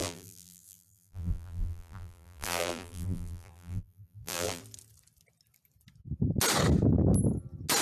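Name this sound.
gunshot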